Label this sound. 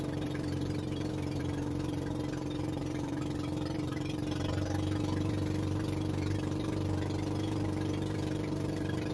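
boat engine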